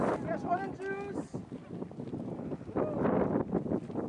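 Wind buffeting the microphone, cutting off abruptly about a third of a second in. Then people's voices, with a short drawn-out call about a second in and more voices around three seconds.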